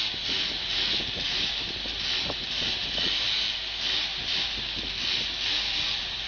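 Scooter engine running steadily through a long wheelie, heard from a car driving alongside, with wind and road noise on top.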